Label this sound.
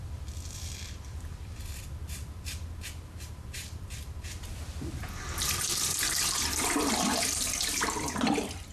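safety razor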